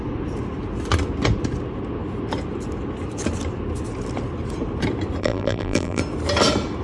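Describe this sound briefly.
Metal stacking tiffin carrier being handled: its tiers, lids and wire carrying frame clink and knock against each other in irregular taps.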